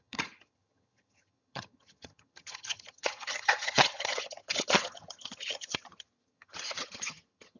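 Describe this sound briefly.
The foil wrapper of a trading-card pack being torn open and crinkled by hand.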